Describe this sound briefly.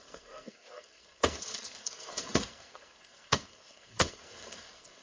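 Bamboo being cut and stripped with a blade: irregular sharp chops and cracks of the stalk and its branches, with leaves rustling between them.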